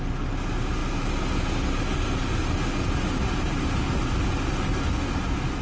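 Mahindra XUV300's air-conditioning blower fan running at full speed, a steady rush of air through the vents, heard inside the car's cabin.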